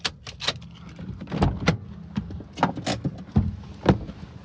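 A series of sharp clicks and knocks from handling things inside a parked car's cabin, over a low steady hum.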